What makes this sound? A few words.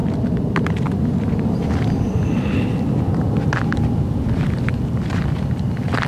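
footsteps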